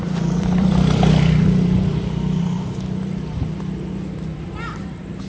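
Motorcycle engine running as it rides up and passes close by. It grows to its loudest about one to one and a half seconds in, then fades away.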